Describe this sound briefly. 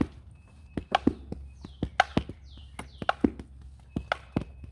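Softball bunting practice: a quick series of sharp taps and knocks as tossed softballs meet the bat and bounce on the turf.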